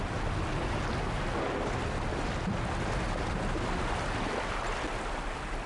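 Steady wash of sea water with some wind.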